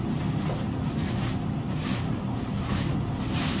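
Packing paper rustling as cookware is handled and lifted out of a cardboard box, in a few brief rustles over a steady low background hum.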